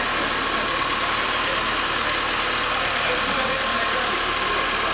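Engine of a Linde counterbalance forklift running steadily at low revs as the driverless truck slowly manoeuvres with a clamped paper reel.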